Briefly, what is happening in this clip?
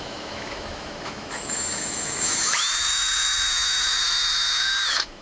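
Ryobi cordless drill running.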